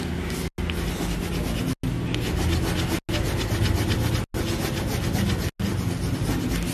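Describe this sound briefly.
Pencil scratching and rubbing on paper in quick shading strokes.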